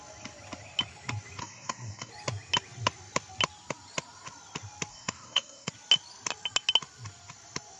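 Metal pestle pounding green chillies in a small metal mortar: a quick, uneven run of sharp metallic knocks, several a second, some with a brief ring.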